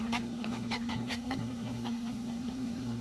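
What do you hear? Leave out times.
Mother dog panting beside her newborn puppy.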